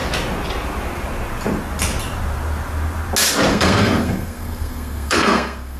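Metal clunks of a 48RE transmission valve body and hand tools being handled and set down on a steel workbench: a few light clicks, then two sharp knocks and one loud knock near the end, over a low steady hum.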